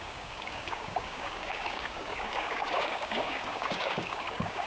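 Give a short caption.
Wooden spoon stirring beaten egg in a small pan: faint, irregular wet sloshing and scraping, with pieces of cheese and tomato dropped in.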